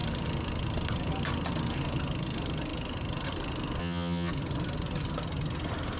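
Mountain bike rolling slowly over concrete: a steady low rumble of the tyres, with a couple of light clicks from the bike between a half and one and a half seconds in.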